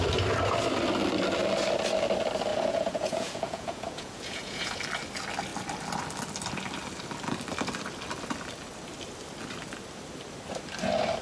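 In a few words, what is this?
water pouring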